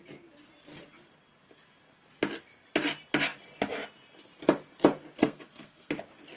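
Kitchen knife chopping onion and garlic on a plastic cutting board. After a couple of mostly quiet seconds, the blade knocks sharply on the board about twice a second.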